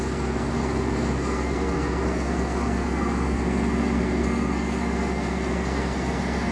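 Travel lift's engine running steadily with a deep hum, with short faint high beeps now and then.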